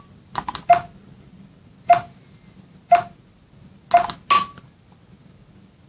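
Large round push-button accessibility switch clicking as it is pressed: about seven sharp clicks, irregularly spaced and some in quick pairs, each with a brief ringing tone.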